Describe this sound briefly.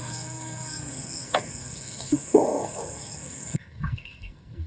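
Village ambience.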